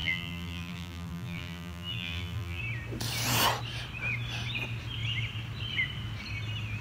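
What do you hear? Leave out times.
Dense night-time chorus of short, high chirping calls from animals outdoors, going on without a break over a low steady hum.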